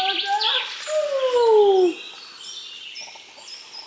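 Songbirds chirping and singing, with short, high, repeated notes through the second half. Over the birds, a person's voice is heard in the first second or two: a brief sound, then a long pitch that falls.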